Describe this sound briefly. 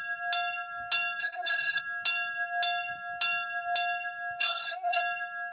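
Small bronze church signature bell (sygnaturka) swinging and ringing.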